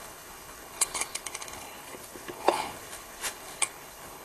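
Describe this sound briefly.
Metal clicks and clinks from a crankshaft main bearing cap and its bearing shell being worked loose by hand on a Kia Spectra 1.6 S6D engine block.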